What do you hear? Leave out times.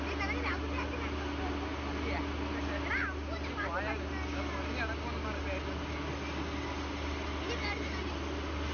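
A fire engine's motor running steadily at a constant speed while its pump feeds the hoses, a continuous low drone with a steady hum above it. People's voices talk over it on and off.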